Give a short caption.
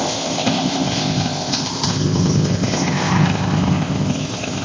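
A small vehicle engine passing.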